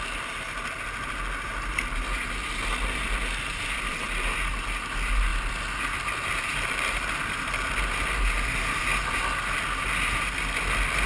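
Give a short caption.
Drift trike rolling and sliding downhill on asphalt, its hard plastic rear wheels giving a steady hiss, with a few brief knocks from bumps. Wind buffets the microphone throughout.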